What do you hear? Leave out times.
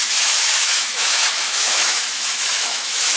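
Kitchen tap running into a stainless steel sink, filling it to soak vegetables.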